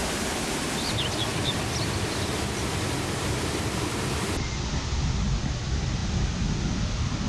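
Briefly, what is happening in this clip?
Rushing water from a monsoon-swollen tiered waterfall pouring over rock: a steady roar whose level and tone shift a few times.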